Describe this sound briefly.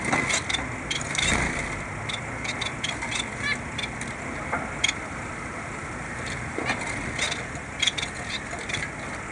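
Caged society finches making short, scattered chirps and call notes.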